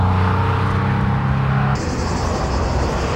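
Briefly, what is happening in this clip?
Porsche 911 (993) Targa's air-cooled flat-six engine under way, its pitch climbing as it accelerates and dropping as it slows, in several shots joined by abrupt cuts.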